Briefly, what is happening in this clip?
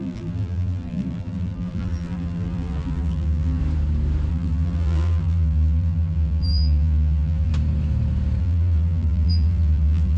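Side-by-side UTV engine running steadily at idle.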